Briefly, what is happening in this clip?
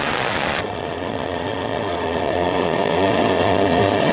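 Steady rushing of wind and surf.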